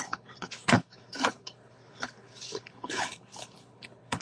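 A string of short clicks, knocks and rustles close to the microphone, the loudest knock about a second in, over a low steady hum.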